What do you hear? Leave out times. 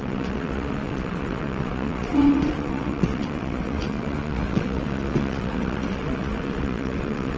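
A passenger train pulling out of a station.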